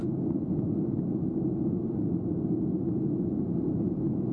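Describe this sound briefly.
Steady cabin noise inside a KLM Boeing 737-700 in flight, heard from a window seat beside the wing: airflow and the CFM56-7B engines as an even, loud low rumble while the aircraft descends toward the cloud tops.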